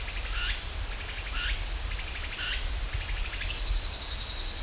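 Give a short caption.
Cicadas singing.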